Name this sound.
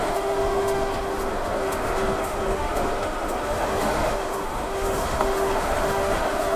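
e-bike motor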